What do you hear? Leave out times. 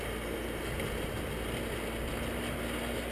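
A vehicle engine running steadily, a low, even drone that does not change.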